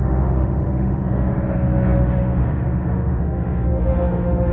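Light single-engine propeller plane, a high-wing Cessna, droning overhead, its engine and propeller tone falling slowly in pitch as it passes.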